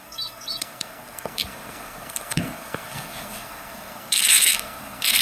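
Light clicks and handling as the power connector is plugged in, then about four seconds in a small hobby RC servo buzzes in two short bursts as its motor and gears swing the output arm, driven through a servo stretcher.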